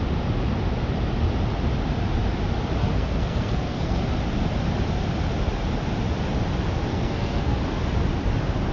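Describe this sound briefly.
Rushing water of a stream cascading over rocks, a loud, steady hiss.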